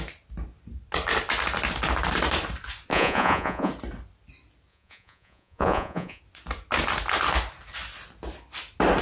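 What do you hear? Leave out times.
A deck of large oracle cards being bridge-shuffled by hand.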